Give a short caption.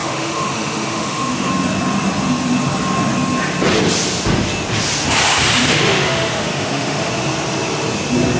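Chiron FZ18W CNC vertical machining centre running a cycle behind its closed doors.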